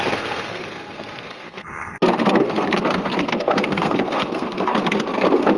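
Hailstones pelting a car's windshield and roof, heard from inside the car: a dense, fast clatter of hard hits that begins abruptly about one and a half seconds in. Before it, a steady hiss of falling precipitation fades away.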